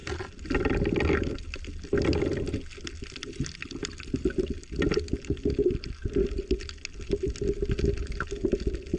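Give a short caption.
Underwater noise of water rushing and gurgling against a camera carried through the sea.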